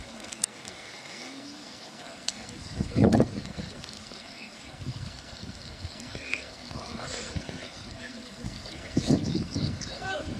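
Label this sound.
voices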